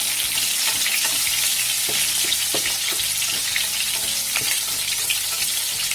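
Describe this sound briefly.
Split milkfish (bangus) frying uncovered in hot oil in a frying pan: a steady sizzle dotted with many small crackles and pops of spitting oil, as a spatula presses and nudges the fish.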